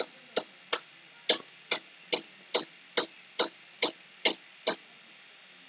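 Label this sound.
clicks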